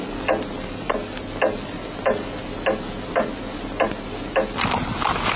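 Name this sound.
clock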